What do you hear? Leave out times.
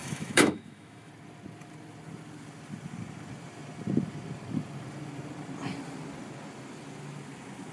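2012 Chevy Malibu LT's 2.4-litre Ecotec straight-four idling steadily.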